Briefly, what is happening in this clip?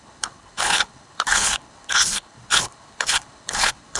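Thin metal spatula scraping and tapping against a shallow metal tin while spreading loose crushed makeup powder.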